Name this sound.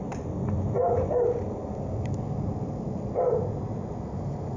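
dog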